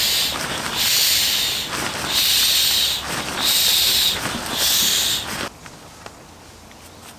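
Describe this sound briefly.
Camping gear being packed: a run of about six regular rustling swishes.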